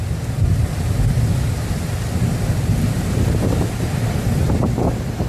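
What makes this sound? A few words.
rain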